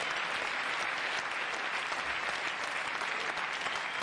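A large crowd applauding steadily, many hands clapping at once.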